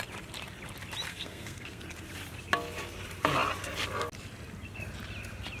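Light clinks and rustles as pieces of roasted chicken are tipped off a metal ladle onto a banana leaf and handled. About two and a half seconds in come two louder sounds of unclear source, a sharp one and then one lasting nearly a second.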